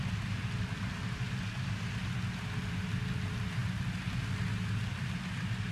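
Empty HO-scale hopper cars, scratchbuilt, rolling along model railroad track. Their small wheels make a steady rolling rumble and clatter on the rails.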